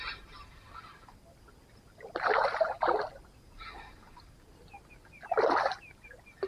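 A hooked hampala thrashing and splashing at the water's surface during the fight, in two short bursts about three seconds apart.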